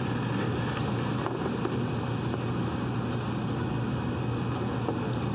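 Steady room noise: a constant low hum under an even hiss, with no clear events.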